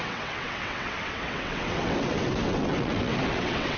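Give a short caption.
Sea waves washing onto a shingle beach.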